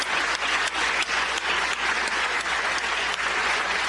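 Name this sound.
applause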